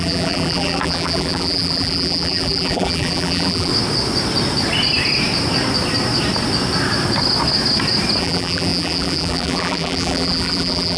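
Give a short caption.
Steady high-pitched trilling of insects, pulsing slightly, with a few faint clicks scattered through it.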